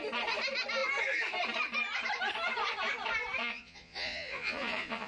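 A group of children and adults laughing and calling out together, with a brief lull about four seconds in.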